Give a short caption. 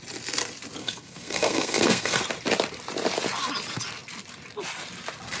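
Clear plastic stretch wrap crinkling and ripping as it is cut with a utility knife and pulled off a pair of motorcycle wheels, in irregular bursts.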